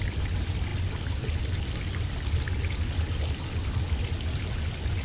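Rocky stream running steadily: water pouring over a small cascade into a pool, an even rush with a low rumble underneath.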